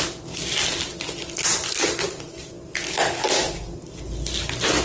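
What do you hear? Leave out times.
Clear plastic wrap crinkling in irregular bursts as it is pulled off flower-veiner moulds.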